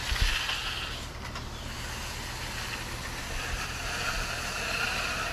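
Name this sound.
bull float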